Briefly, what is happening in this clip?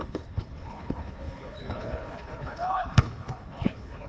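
A football being kicked on an artificial pitch: a series of sharp thuds from ball strikes.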